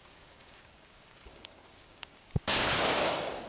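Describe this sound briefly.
Three loud, sudden bangs.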